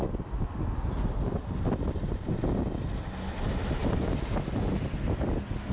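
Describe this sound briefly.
Road traffic passing through a city intersection.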